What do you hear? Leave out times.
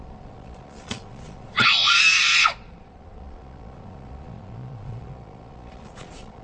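A karate kiai.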